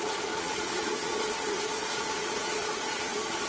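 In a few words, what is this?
water tap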